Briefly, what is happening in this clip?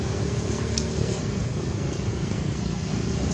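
A motor vehicle engine running steadily.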